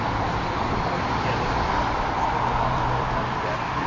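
Street traffic noise with a steady low vehicle hum that shifts slightly in pitch about two seconds in, over background voices.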